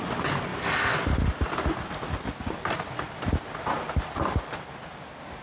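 A car wheel being handled and fitted onto its hub: scattered metal clinks and several dull, heavy knocks, clustered between about a half and four and a half seconds in.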